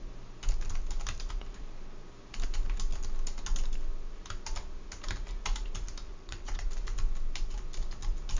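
Computer keyboard being typed on, with quick runs of keystrokes separated by short pauses.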